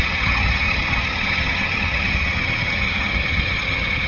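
Construction-site machinery engine running steadily, with low thuds of footsteps on the gravel track.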